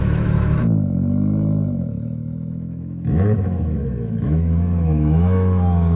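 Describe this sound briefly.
Hyundai i20 N Rally1 car's turbocharged 1.6-litre four-cylinder engine idling, with two spells of quick throttle blips where the revs rise and fall sharply.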